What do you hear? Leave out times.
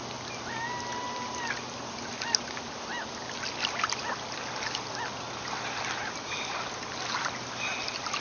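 Small waves lapping and splashing irregularly at a lakeshore.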